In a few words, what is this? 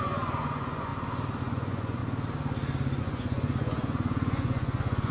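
utility vehicle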